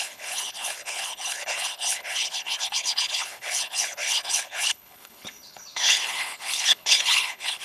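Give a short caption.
Steel parang blade being honed on the ceramic of a Work Sharp field sharpener, the fine final stage that brings the edge to keenness. It starts as a steady run of quick scraping strokes.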